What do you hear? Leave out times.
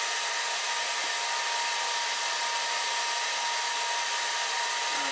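Handheld hair dryer blowing steadily into a thin plastic bag to heat the air inside, a constant rush with a faint steady whine.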